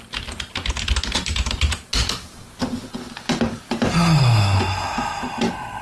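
Typing on a computer keyboard: a quick run of keystrokes, with one hard key strike about two seconds in, then a few scattered clicks. A short falling tone is heard a little past the middle.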